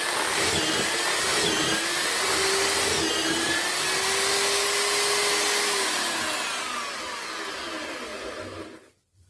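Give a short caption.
Corded electric drill in a homemade wooden mortising jig running and boring into a wooden beam; its whine sags in pitch again and again as the bit is pushed into the wood.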